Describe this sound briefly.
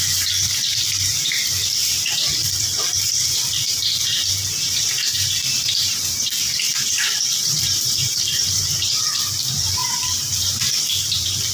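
Sliced onions sizzling in hot oil: a steady high hiss with scattered crackles and pops.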